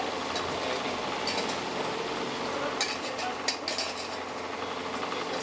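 Metal spatula stirring lemon chicken in bubbling tomato-butter gravy in an aluminium pot, scraping and clinking against the pot a few times over a steady simmering hiss.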